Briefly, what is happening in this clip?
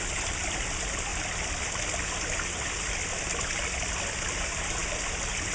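Steady trickling of water from a garden pond fountain falling into a koi pond, an even running-water sound with no distinct splashes.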